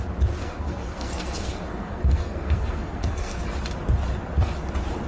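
A basting brush stirring ground spices around a plastic plate: faint scraping with a few soft, irregular knocks as it touches the plate.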